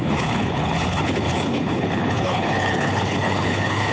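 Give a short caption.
BMP tracked infantry fighting vehicle's UTD-20 diesel engine running steadily as the vehicle drives across snow-covered ground.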